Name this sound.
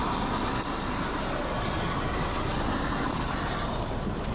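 rushing noise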